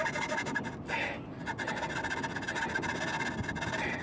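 Hand saw cutting the teeth of a small plywood ratchet wheel, in quick back-and-forth strokes, with a short break about a second in.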